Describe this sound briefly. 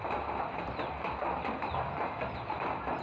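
Birds calling against a steady background patter of light rain.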